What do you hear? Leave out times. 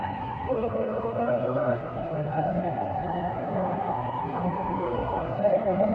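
Toshiba GTO VVVF inverter and traction motors of a JR Kyushu 813 series electric train accelerating from a stop, heard from inside the car.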